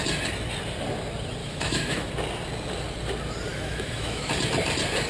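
Radio-controlled 2wd short course trucks racing around a dirt track: a steady wash of motor and tyre noise.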